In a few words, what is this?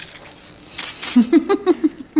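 laughter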